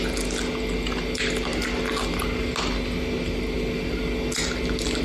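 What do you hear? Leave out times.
A person chewing rice and curry eaten by hand, with scattered sharp mouth clicks and smacks over a faint steady hum.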